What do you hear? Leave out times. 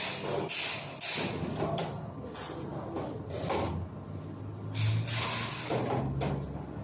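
Indistinct talking, mixed with repeated short knocks, clicks and scrapes from hands working with electrical cables overhead.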